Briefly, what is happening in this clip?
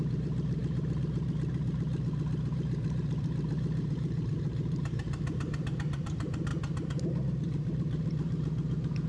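Toyota 1UZ-FE VVT-i V8 running steadily with no exhaust fitted, a loud, even engine note.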